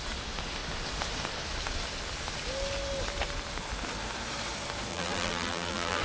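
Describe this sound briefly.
Steady rain falling on harbour water and the quayside.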